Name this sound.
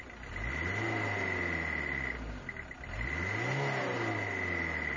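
car engine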